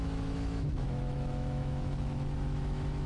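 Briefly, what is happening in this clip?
TA2 race car's V8 engine, heard inside the cockpit, at full throttle: the engine note climbs through two quick upshifts, pulls long.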